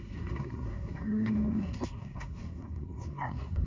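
Newborn puppy suckling from a feeding bottle, with small wet clicks. About a second in comes a short, steady, low-pitched animal call. Near the end there is a brief rising squeak.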